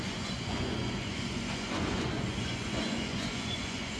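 Welding positioner's tilt drive motor and gearbox running steadily as the table is tilted toward 90 degrees, a constant low hum.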